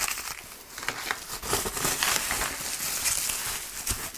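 Bubble wrap and plastic packaging crinkling and rustling continuously as it is handled and moved aside, with many small crackles.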